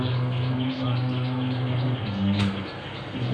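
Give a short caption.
Men's voices chanting Sanskrit mantras in a low monotone, holding long steady notes.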